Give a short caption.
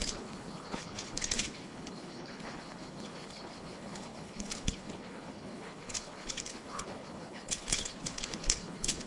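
A rock climber's gear clinking and jangling in irregular sharp clicks: carabiners and quickdraws on his harness and rope, with scrapes of hands and shoes on the rock. A faint steady high whine runs underneath.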